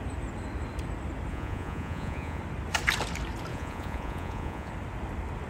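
A brief splash about two and a half seconds in as a grey heron stabs its bill into a lily pond, over a steady low outdoor rumble.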